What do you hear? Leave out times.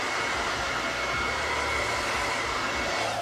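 Handheld blow dryer drying freshly applied paint on a wooden sign.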